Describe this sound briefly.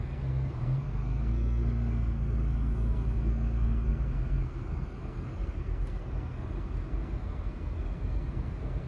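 A car driving on a snow-covered road, heard from inside the cabin: a steady low rumble of engine and tyres.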